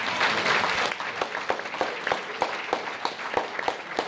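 Audience applauding: a dense patter of many hands for about a second, thinning to a few close, sharp claps about three a second.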